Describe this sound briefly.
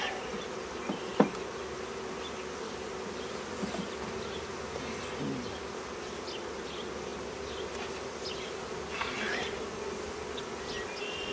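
Honeybees buzzing around an opened hive, a dense steady drone, with several sharp knocks as wooden frames and a metal hive tool strike the hive boxes.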